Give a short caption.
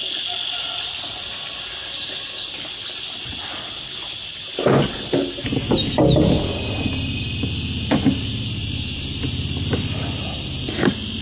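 Insects buzz steadily throughout.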